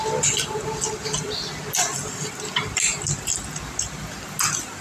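A person eating by hand and chewing: scattered sharp wet mouth clicks and smacks, three of them louder, over faint chewing.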